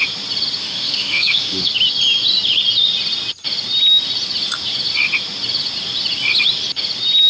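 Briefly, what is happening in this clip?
Forest insects droning steadily, with birds chirping over them.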